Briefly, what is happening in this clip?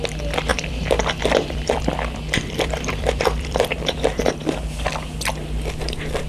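Close-miked chewing and mouth sounds of a child eating tteokbokki, chewy rice cakes in spicy sauce, with many small irregular clicks and smacks. A low steady hum sits underneath.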